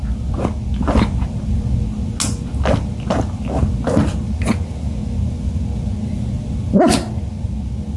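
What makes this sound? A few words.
dog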